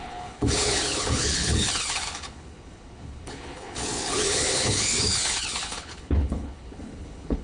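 Handheld power drill run in two bursts of about two seconds each, the motor's pitch rising and falling with the trigger, with a few short knocks in between.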